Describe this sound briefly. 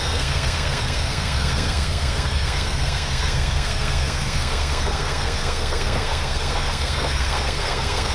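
Heavy rain pouring down steadily as a dense hiss, with a low rumble of traffic on a waterlogged road.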